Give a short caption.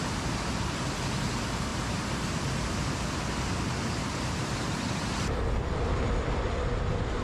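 Motorcycle running while being ridden, a steady rumble mixed with wind noise on the microphone.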